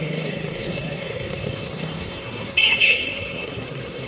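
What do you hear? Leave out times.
Motorcycle engine running steadily while riding along a street.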